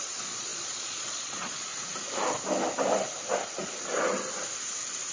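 Chopped onion frying in oil in a metal pot, a steady sizzle, while it is browned. In the middle there are several strokes of a plastic spatula stirring and scraping across the pot's bottom.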